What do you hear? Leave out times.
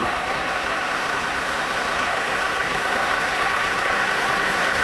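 McCormick X4.50 tractor's diesel engine idling steadily, with a whine of several steady tones over the engine note.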